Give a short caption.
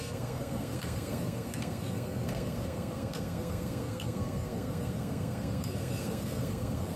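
A long-handled metal spatula stirring and scraping diced potatoes with spices in a large iron kadhai, with frequent sharp clicks of metal on the pan over a steady sizzle.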